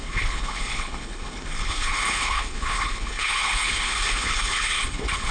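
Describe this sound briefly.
Skis scraping and sliding through snow in a narrow gully, an uneven swishing that swells and fades as the skier edges down.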